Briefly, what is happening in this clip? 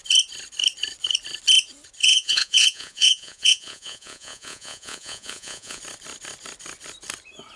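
Bow drill for friction fire-lighting: the wooden spindle rasping in the fireboard with each back-and-forth stroke of the bow, its string a tent guy-line cord.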